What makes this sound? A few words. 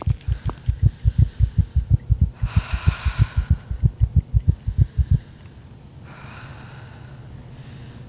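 heartbeat sound effect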